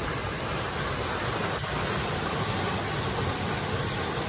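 Creek water running across a concrete road and spilling off its edge as a small waterfall into the creek below: a steady rushing splash that grows a little louder about a second in.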